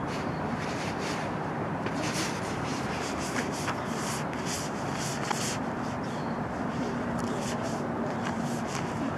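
Distant jet engine noise from a Boeing 737 MAX 8's CFM LEAP-1B engines at takeoff power on its takeoff roll, heard as a steady rushing sound. A single sharp click comes about five and a half seconds in.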